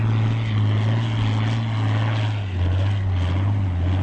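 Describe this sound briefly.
John Deere 4440 tractor's turbocharged six-cylinder diesel running hard under load while pulling a plough at speed. The engine note is loud and steady, shifting pitch a few times.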